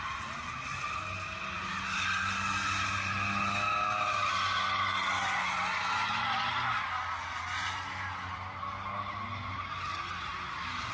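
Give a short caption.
Cars spinning donuts on asphalt: a continuous tyre screech over engines revving up and down.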